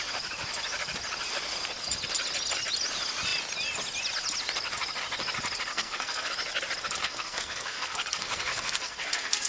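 Dog panting hard, with rapid, steady breaths through an open mouth: the dog is tired out from the walk.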